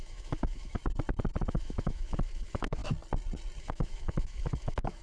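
Stylus tapping and scratching on a tablet screen during handwriting: a dense run of irregular sharp clicks, several a second, over a steady low hum.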